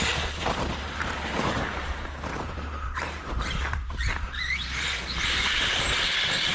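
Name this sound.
RC car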